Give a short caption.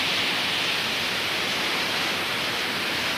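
Rushing, splashing water of a surfaced Polaris submarine's bow wave breaking over its hull.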